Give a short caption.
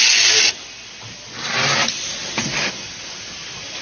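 Hose-fed automatic nylon cable tie gun fastening ties.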